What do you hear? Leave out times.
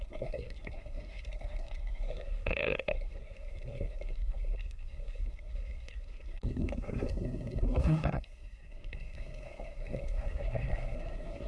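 Water heard through an underwater camera housing: sloshing and gurgling in the shallows.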